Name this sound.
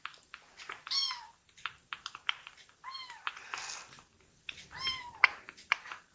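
kitten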